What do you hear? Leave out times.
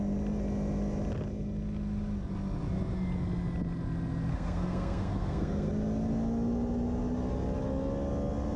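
Kawasaki Ninja 250R's parallel-twin engine under way, its note rising and falling with the throttle.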